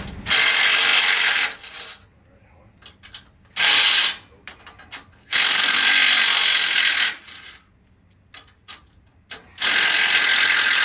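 Cordless power tool running in four short bursts of about half a second to a second and a half each, with small clicks between, working the nuts on a pickup's front bumper mounting bracket.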